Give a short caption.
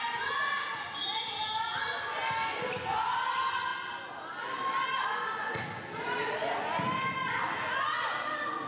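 Volleyball rally on a hardwood gym court: the ball being struck and hitting the floor in sharp knocks, under a steady mix of players' and spectators' shouts and cheers, echoing in the large hall.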